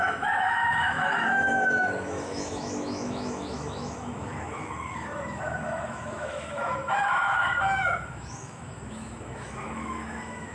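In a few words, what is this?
rooster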